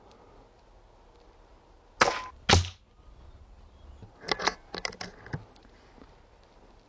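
Daystate Huntsman pre-charged air rifle, with its built-in sound moderator, fired once with a sharp crack, followed about half a second later by a second, deeper crack. Roughly two seconds later comes a quick series of metallic clicks as the bolt is worked back and forward to load the next pellet from the magazine.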